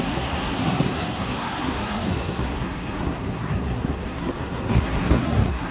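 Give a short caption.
Surf washing onto a sandy beach, with wind buffeting the microphone in a steady rumble.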